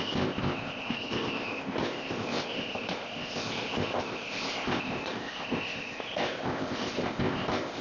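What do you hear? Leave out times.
Fireworks going off over a city: frequent overlapping bangs and crackling. A steady run of short, high-pitched whistles, each falling in pitch, continues through the whole stretch.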